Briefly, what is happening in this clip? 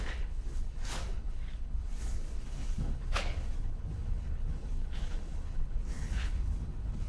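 Hands banging and shoving against a metal door.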